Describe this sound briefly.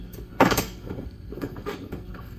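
Window seal molding bracket on a 2009 Honda Civic door being pried loose with a pry tool. It gives a series of sharp clicks and snaps.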